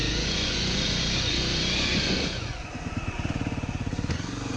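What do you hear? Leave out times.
Honda CRF250L's single-cylinder four-stroke engine running while the bike is ridden, its pitch rising and falling with the throttle.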